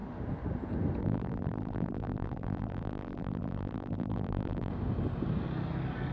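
Steady road and wind rumble from riding a bicycle, with a motorcycle engine growing louder and passing close by near the end.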